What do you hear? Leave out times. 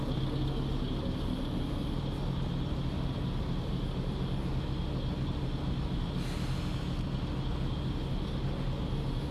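Diesel engine of a KiHa 20 railcar running steadily, heard from inside the passenger saloon.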